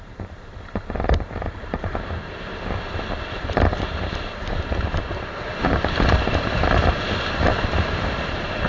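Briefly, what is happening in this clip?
Mountain bike riding fast down a dirt singletrack.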